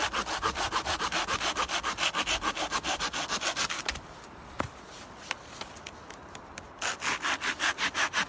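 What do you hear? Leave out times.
Small hand saw cutting through a dead branch, in long runs of quick, even back-and-forth strokes with short pauses between runs.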